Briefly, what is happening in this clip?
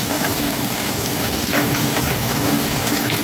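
Breaded sandwich pieces frying in hot oil in a pan: a steady sizzle with scattered crackling pops as they are turned over, and a faint steady hum underneath.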